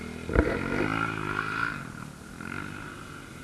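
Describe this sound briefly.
Motocross dirt bike engines passing close by.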